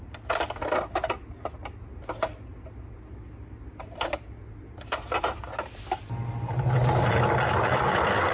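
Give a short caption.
Plastic toy cars being handled and knocked together in a cardboard box, with many irregular clicks, knocks and rattles.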